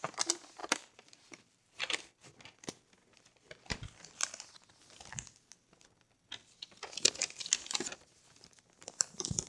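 A sheet of paper being folded and creased by hand: irregular bursts of crinkling and rustling, with a couple of soft thumps near the middle.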